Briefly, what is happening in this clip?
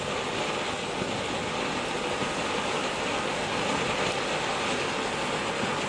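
Ground fountain firework spraying sparks with a steady loud hiss.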